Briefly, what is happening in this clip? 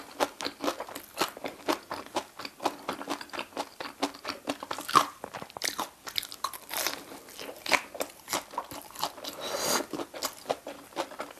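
Close-miked crunchy chewing of a sugar-coated, deep-fried Korean hotdog, in quick small crackles.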